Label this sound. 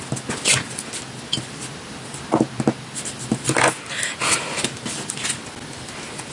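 scissors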